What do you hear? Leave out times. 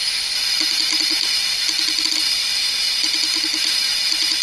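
Steady high-pitched hiss.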